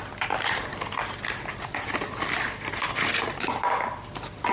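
A small cardboard knife box being pried open and handled: irregular crinkling, rustling and small clicks of cardboard and packaging, with one sharper click near four seconds in.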